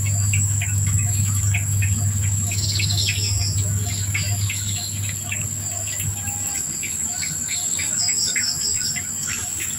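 A cat eating from a plastic bowl, with small irregular chewing clicks. Short clusters of high chirps come three times, and a low hum stops about six seconds in.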